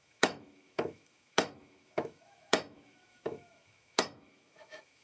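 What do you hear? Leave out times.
Plastic-faced hammer tapping the chrome vial tube of a Starrett 98-8 machinist level down into place.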